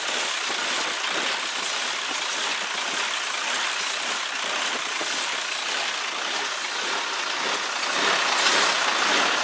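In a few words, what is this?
diesel engine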